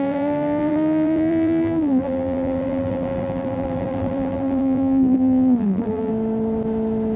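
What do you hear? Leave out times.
Suzuki GSX-S750's inline-four engine through an Akrapovic slip-on exhaust while riding: it holds a steady cruise.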